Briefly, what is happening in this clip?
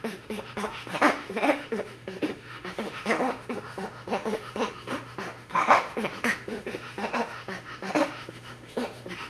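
Spider monkeys calling.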